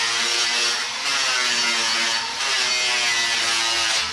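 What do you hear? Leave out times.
Angle grinder polishing stainless steel railing tube with a pad of cement-sack paper, running loud with a steady hiss of rubbing. Its whine sags in pitch while it is pressed in and rises again each time it is eased off, several times over.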